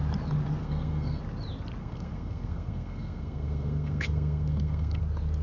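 Two people eating mussels and rice by hand, with chewing and sucking at the mouth, small clicks of shells and utensils, and one sharper click about four seconds in. A steady low hum runs underneath.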